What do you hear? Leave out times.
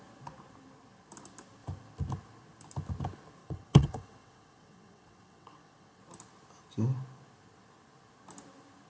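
Typing on a computer keyboard in several bursts of quick keystrokes.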